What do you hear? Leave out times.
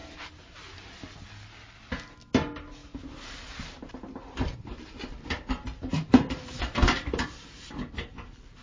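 Metal front splash pan being handled and pushed up into place under the cab floor: irregular clunks, knocks and rattles of sheet metal against the body, some sharp and loud.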